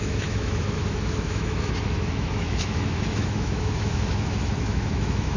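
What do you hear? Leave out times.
Steady low rumble of ferry engines running.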